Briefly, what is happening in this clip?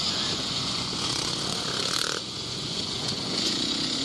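Onboard sound of a supermoto racing motorcycle's engine under hard use, the revs rising and falling as the rider accelerates and backs off, with wind on the microphone.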